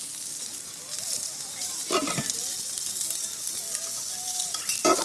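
Sausages and ćevapi sizzling on a wire grill grate over charcoal: a steady crackling hiss of fat spitting. Two short louder sounds come about two and five seconds in.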